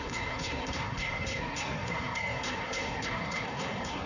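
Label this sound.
freight train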